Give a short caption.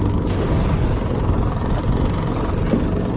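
Outboard motor of a small boat running steadily with an even, low drone.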